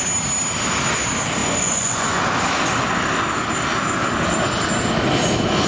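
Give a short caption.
An English Electric Lightning's twin Rolls-Royce Avon turbojets run loud and steady as the jet taxies out, with a high whine throughout.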